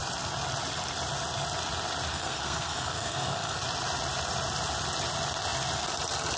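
Risotto rice simmering in a stainless steel saucepan with a steady, soft sizzle as the last of the liquid cooks off. Near the end a louder splashing hiss rises as broth is added to the pan.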